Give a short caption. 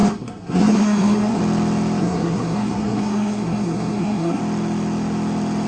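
A motor or engine running with a steady, even hum, after a short burst.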